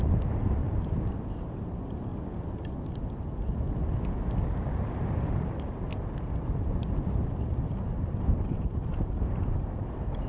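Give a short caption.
Wind buffeting a GoPro camera's microphone inside its housing as it rises under a high-altitude balloon: a muffled low rumble that swells and fades in gusts, with a few faint ticks.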